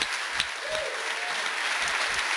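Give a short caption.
Large audience of hundreds clapping steadily, a dense unbroken applause, with a few voices calling out over it.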